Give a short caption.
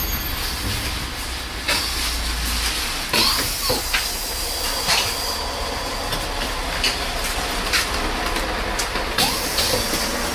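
Inside a GT4 articulated tram under way: a steady low rumble of wheels on rails.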